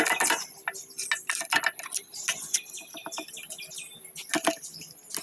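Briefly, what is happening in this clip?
Scattered metal clicks and taps of hand tools and parts against the cast-iron front differential housing of a Landini DT85 tractor while its pinion shaft and bearing housing are being fitted.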